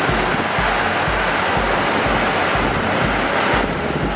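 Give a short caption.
KiHa 85 series diesel multiple unit passing slowly: its diesel engines run and its wheels roll over the rails in a steady, loud rumble with a low, regular beat underneath.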